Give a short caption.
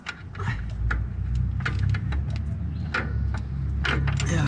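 Hand tools clicking and clinking against metal parts in a truck's engine bay, an uneven run of small clicks with a few louder knocks.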